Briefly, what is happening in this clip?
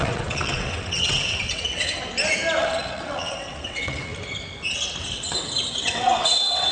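A basketball being dribbled and bounced on a hardwood gym floor during live play, amid players' and spectators' shouts.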